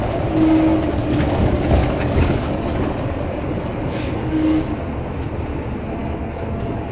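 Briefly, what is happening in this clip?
Steady engine and road noise heard from inside a vehicle creeping in heavy traffic. A few short low tones sound over it.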